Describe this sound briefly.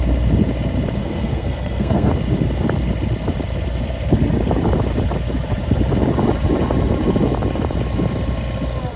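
Toro Groundsmaster 455D mower's four-cylinder diesel engine running steadily.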